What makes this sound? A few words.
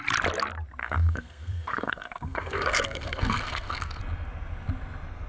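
underwater camera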